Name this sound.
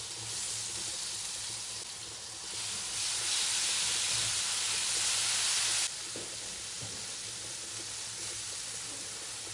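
frying food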